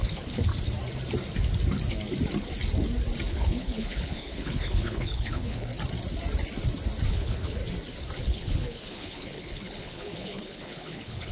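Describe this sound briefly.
Indistinct chatter of onlookers, with a steady rushing hiss behind it.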